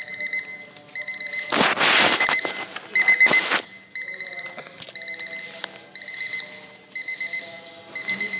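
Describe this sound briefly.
Egg-shaped chick alarm clock beeping in short rhythmic bursts.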